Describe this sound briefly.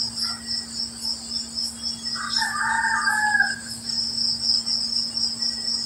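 Crickets chirping steadily in a fast, pulsing trill, faint over a low steady hum.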